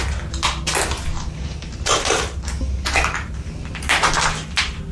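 Footsteps crunching over rubble and broken shards on a debris-covered floor: a string of short, irregular crunches, about one or two a second.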